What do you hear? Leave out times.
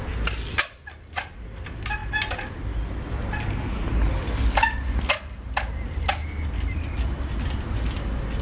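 Trials bicycle hopping and landing on concrete: a dozen or so sharp knocks and clicks at irregular intervals as the tyres touch down, over a steady low rumble.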